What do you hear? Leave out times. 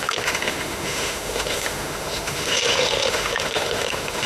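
Water trickling and splashing as hands work in an opened freshwater mussel.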